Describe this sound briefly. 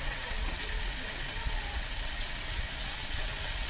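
Eggplant slices and sausages sizzling on an electric hot plate: a steady hiss with scattered small crackles.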